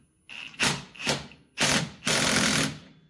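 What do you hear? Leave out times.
Impact wrench hammering in short bursts, about six of them.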